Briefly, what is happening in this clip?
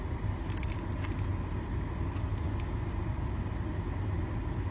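Steady low rumble inside a car's cabin while it sits idling in traffic.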